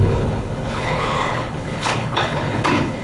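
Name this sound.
door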